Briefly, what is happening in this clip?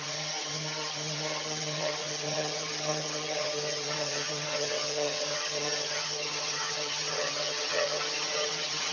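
A handheld electric disc sander starts up and runs steadily with a high whine, sanding the steel body panels of a 1974 Ford Cortina Mk3 shell.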